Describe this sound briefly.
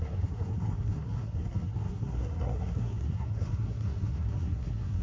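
Pickup truck engines idling, a steady low drone.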